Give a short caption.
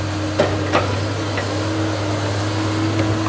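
Diesel engine of a Caterpillar knuckleboom log loader running.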